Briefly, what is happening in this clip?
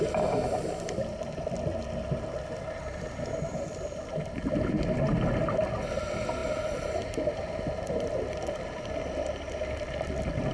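Underwater sound of a scuba dive.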